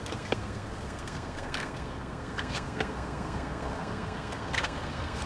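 A low, steady rumble with scattered light clicks and knocks at irregular intervals.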